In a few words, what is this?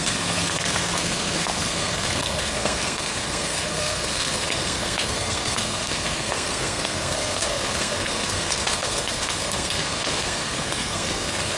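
rain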